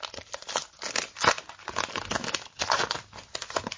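Foil wrapper of a Pokémon trading card booster pack crinkling and tearing as it is opened by hand: a dense run of irregular crackles that dies away near the end.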